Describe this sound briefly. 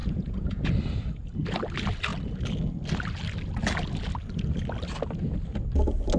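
Water splashing and sloshing against the side of a kayak as a caught fish is handled at the surface, in short irregular splashes, with wind rumbling on the microphone throughout.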